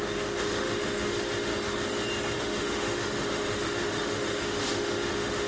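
Steady room hum and whir with a faint hiss, and two small clinks of forks on plates near the end.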